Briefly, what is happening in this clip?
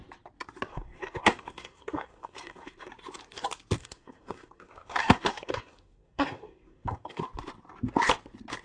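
Trading-card pack packaging being torn open and crinkled by hand, with irregular crackling and rustling and short clicks of cards and cardboard being handled.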